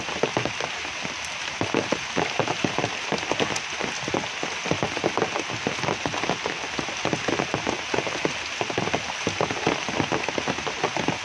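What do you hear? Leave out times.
Steady rain falling on tropical forest foliage, a muddy path and an umbrella held overhead, with many sharp, close drop strikes through the hiss.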